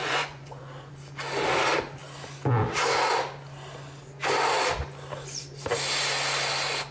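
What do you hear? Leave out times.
A latex balloon being blown up by mouth.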